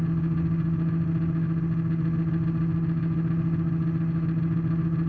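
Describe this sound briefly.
John Deere T560i combine harvester running at steady working speed while unloading grain: a loud, constant hum on one unchanging low pitch.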